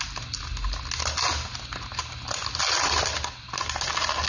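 Foil wrapper of a Pokémon trading card booster pack crinkling and tearing as it is pulled open by hand, with a louder stretch about three seconds in.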